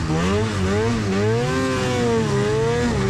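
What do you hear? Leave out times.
Arctic Cat Catalyst snowmobile's two-stroke engine revving up and down repeatedly as the sled is ridden through deep powder.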